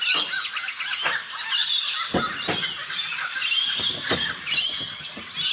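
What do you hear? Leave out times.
Birds chirping and calling in a dense chorus, with scattered sharp clicks and knocks throughout.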